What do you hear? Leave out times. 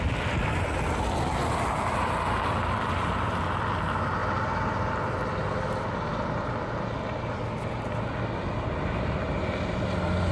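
Loaded log truck's diesel engine rumbling as it comes up the road, growing louder as it draws near.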